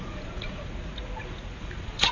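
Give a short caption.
Water dripping and trickling as raw chicken pieces are washed by hand in a pot of water, with small drips throughout.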